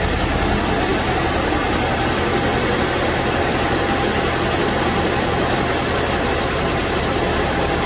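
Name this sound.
car engine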